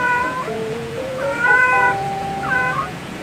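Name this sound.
cat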